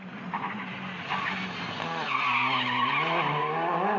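Rally car engine running at high revs on a special stage; its pitch drops a little over two seconds in as the driver lifts off, then climbs again as the car accelerates.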